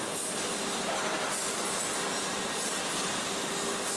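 Vertical hydraulic baling press's power pack, an electric motor driving the hydraulic pump, running steadily. It makes an even hiss with a faint steady hum.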